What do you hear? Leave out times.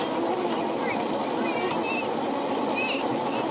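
Razor electric go-kart's motor and chain drive running steadily as it rolls over bumpy grass, a dense whirring hum with a slightly wavering pitch.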